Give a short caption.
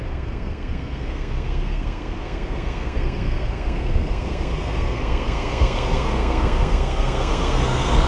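A car driving on the road: steady tyre and wind noise over a low rumble.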